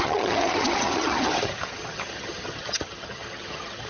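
Shallow stream running over stones, with water sloshing around hands dipped at the surface for the first second and a half, then quieter flow with a single sharp click about three seconds in.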